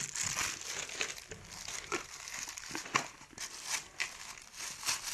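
Thin plastic wrapping crinkling and rustling in irregular crackles as it is handled around small plastic spice jars.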